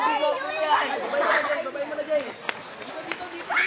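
A group of young people chattering and calling to one another, with several voices overlapping. One voice rises sharply near the end.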